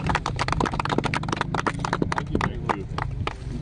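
A small group clapping: quick, uneven sharp claps that overlap one another.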